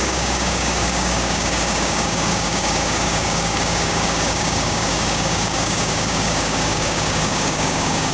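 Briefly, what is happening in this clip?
Piper PA-28-181's four-cylinder Lycoming engine and propeller droning steadily as heard inside the cabin in flight, over a steady hiss.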